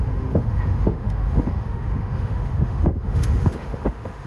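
Mercedes-Benz GLB 250 on the move, heard inside the cabin: a steady low engine and road rumble, with several short knocks.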